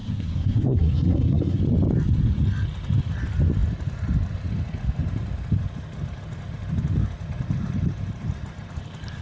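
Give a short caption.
Riding noise heard from a moving vehicle.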